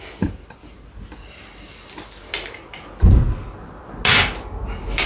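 Activator handheld spring-loaded chiropractic adjusting instrument firing against the patient's back: one loud sharp click about four seconds in, then two fainter clicks, with a dull thump just before.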